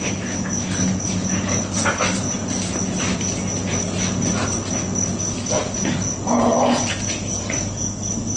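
Two dogs scuffling across a tiled floor, faint claw clicks, with one short dog vocal sound about two-thirds of the way through. A cricket chirps steadily in the background.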